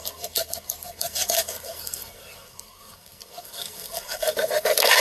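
A knife blade scraping the scales and skin of a whole catla fish on a wooden board. A few short, scattered scrapes come first, then a quiet gap, then a quick run of louder scrapes near the end.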